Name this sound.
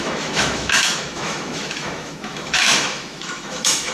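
ratchet wrench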